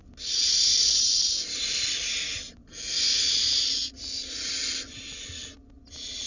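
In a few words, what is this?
barn owl chick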